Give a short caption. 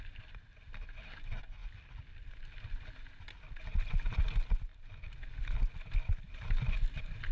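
Trek Slash enduro mountain bike riding down a dirt and gravel forest trail: tyres rolling over the ground and the bike rattling, with irregular low thumps as it hits bumps and roots.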